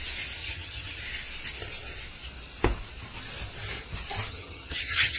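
Hands rolling a ball of bread dough on a floured wooden board: faint rubbing and brushing, with a short knock about two and a half seconds in and a louder scrape near the end.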